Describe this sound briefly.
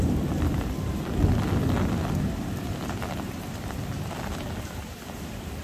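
Heavy rain falling steadily.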